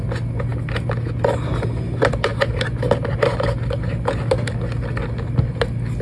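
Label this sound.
circuit board handling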